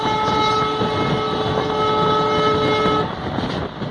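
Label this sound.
train horn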